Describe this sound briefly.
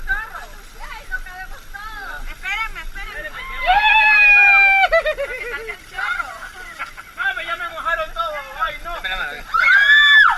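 Several people talking and calling out, indistinct and at a distance, over a steady background hiss.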